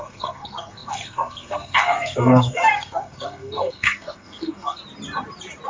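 Chickens clucking: a quick run of short clucks throughout, with one louder call about two seconds in.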